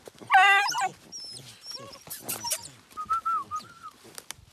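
Young hound puppies whining and yapping close by: a string of short, high, wavering cries, the loudest about half a second in, then thinner whines, with rustling and small clicks around them.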